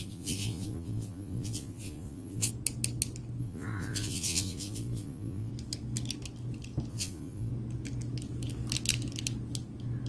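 Chunky beads of a stretch bracelet clicking lightly against each other and against fingernails as it is handled, in irregular little clusters of sharp clicks; the owner takes the beads for acrylic. A faint steady low hum runs underneath.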